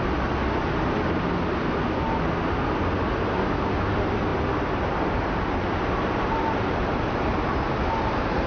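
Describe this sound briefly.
City street ambience: steady traffic noise with a dense background din, dotted with faint brief tones here and there.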